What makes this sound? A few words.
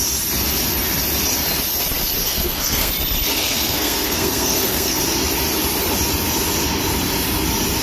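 freight train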